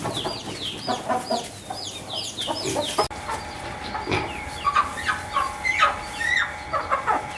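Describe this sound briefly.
Chickens clucking, with many quick high calls overlapping one another.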